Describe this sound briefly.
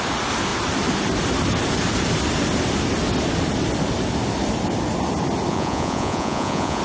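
Ocean surf breaking and washing up the beach.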